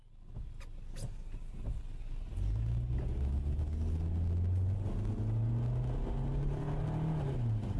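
Car engine and road noise heard from inside the cabin as the car pulls away. The noise builds from near quiet, then settles into a steady low hum whose pitch steps up and down as the car accelerates. There are two short clicks about half a second in.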